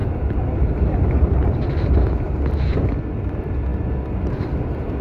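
A bus running, heard as a steady low rumble of engine and road noise.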